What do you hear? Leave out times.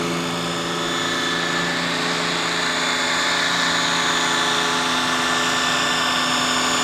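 RC scale model helicopter (Eurocopter AS355 body on a Century Falcon frame) flying, with a continuous whine from its rotor and drive.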